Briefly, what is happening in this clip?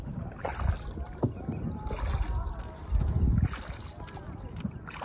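Wooden paddle strokes of a hand-rowed boat on calm lake water: irregular splashes and drips with occasional knocks.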